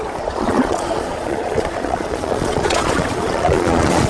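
Footsteps through dry leaf litter and undergrowth, with brush rustling against the walker in uneven swells, over the steady sound of a running creek.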